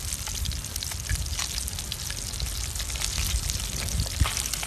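Small whole fish frying in oil in a metal wok, a steady sizzle with many scattered crackles and pops.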